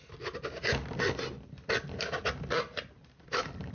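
Knife blade stabbed and levered into the metal lid of a tin can to cut it open: an irregular series of sharp metallic scrapes and strikes, about two or three a second, with the can ringing after each.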